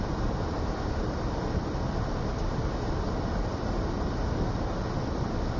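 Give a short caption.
Steady road and engine noise inside a moving car's cabin, its tyres running over a snow-covered road.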